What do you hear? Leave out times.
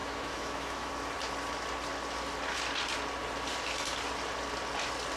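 Sliced beef sizzling steadily as it sears over high heat in an enamelled pot.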